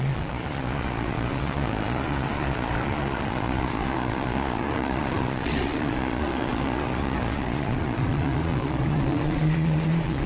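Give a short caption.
Street traffic: motor vehicle engines running and passing.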